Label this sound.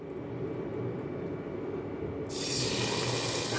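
frying food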